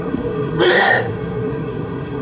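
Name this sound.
hiccup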